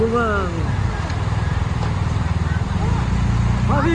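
BMW R 1250 GS boxer-twin motorcycle engines running steadily at low revs as the bikes ride slowly over grass, with voices calling out over them shortly after the start and again near the end.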